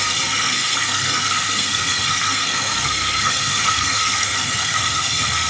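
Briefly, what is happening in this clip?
Kitchen tap running steadily into a stainless steel sink during dishwashing, with a few short knocks of dishes.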